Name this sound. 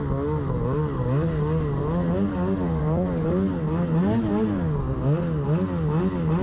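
snowmobile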